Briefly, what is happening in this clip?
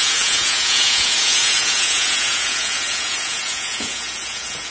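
Worcestershire-based barbecue sauce sizzling hard in a hot skillet of oil and whole shrimp, just poured in. The loud hissing sizzle dies down steadily.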